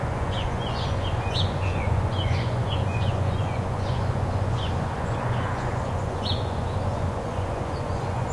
Driveway-Bus
School bus comes in around 4:20. Left recorded on a few minutes before the bus arrives so there are birds and a pickup truck and wind as well as background small town neighborhood traffic noise. Recorded with a TASCAM DR-07MKII
bus, school, hydraulics, traffic, field-recording, bus-stop, engine